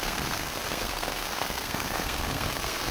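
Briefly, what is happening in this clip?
Heavy rain falling steadily, a dense even hiss, with an uneven low rumble underneath.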